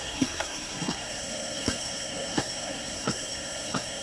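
Kitchen knife slicing a cucumber on a cutting board: light, irregular taps of the blade against the board, about one every half second to a second.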